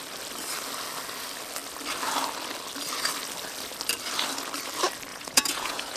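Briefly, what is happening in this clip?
Fish and brinjal curry sizzling in a metal kadai.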